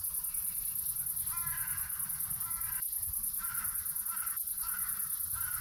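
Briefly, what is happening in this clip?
Evening nature sounds.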